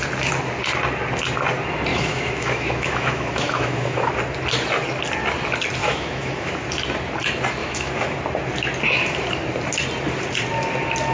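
Eating sounds: chewing, with irregular soft clicks as fingers mix rice and dal on a steel plate.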